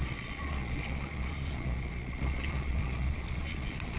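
Steady wind buffeting the microphone of an action camera on an open boat at sea, a low rumble with a few faint clicks.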